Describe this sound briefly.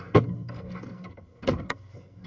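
Sewer inspection camera's push-rod cable being pulled back out of the drain line and fed onto its reel.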